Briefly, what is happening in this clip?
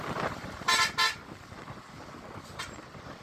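Traffic noise from a bus moving at speed, with wind on the microphone.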